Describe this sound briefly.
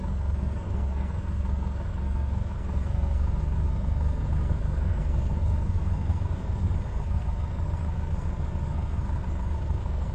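Safari vehicle's engine running steadily: a continuous low rumble with a faint steady hum above it.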